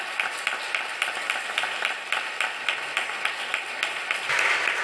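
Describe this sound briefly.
Audience applauding.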